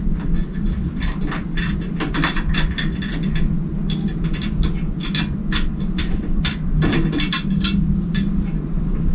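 Light, irregular metal clicks and ticks, several a second, from bicycle stem clamp parts and small tools being handled while the handlebar clamp is fitted. A faint steady low hum runs underneath.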